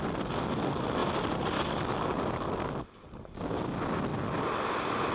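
Wind rushing hard over a skydiver's helmet-camera microphone as the jumper falls after cutting away the main parachute. Around three seconds in, the rush drops out sharply for about half a second, then returns.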